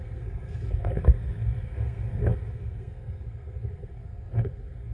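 Wind buffeting the camera microphone in flight under a paraglider: a steady low rumble with a few brief knocks, the sharpest about a second in.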